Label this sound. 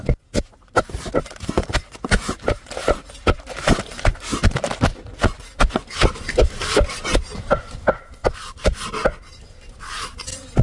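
chopping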